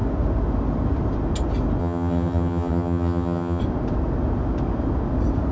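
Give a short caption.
Steady airliner cabin noise, the low drone of engines and rushing air, with a few light clicks as the tableware is handled.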